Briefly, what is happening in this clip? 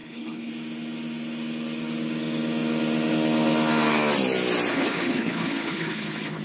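Motorcycle engine held at high revs as the bike approaches and passes at speed.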